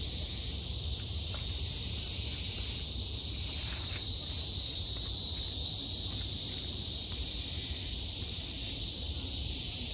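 Steady chorus of forest insects, one continuous high-pitched drone that never breaks, over a faint low rumble.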